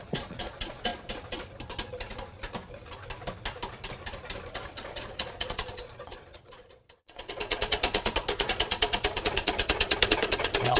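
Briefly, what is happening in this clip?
Wire whisk beating rapidly against a stainless steel bowl, a fast continuous clatter of the wires on the metal as egg yolks, sugar and sweet wine are whisked thick over a water bath for sabayon.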